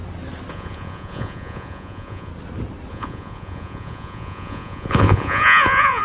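A heavy thump as children land on a thick foam crash mat about four and a half seconds in. It is followed at once by a child's high, wavering yell.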